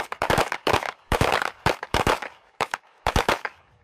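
Many pistol shots from several shooters on a firing line, fired in quick irregular pairs and clusters as controlled pairs of two shots each. The shots are dense for the first two and a half seconds, then come in a few scattered groups, with one last shot near the end.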